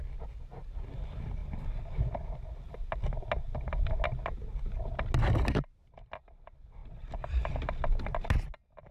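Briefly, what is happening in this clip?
Kayak on a moving river: paddle strokes and water splashing against the boat.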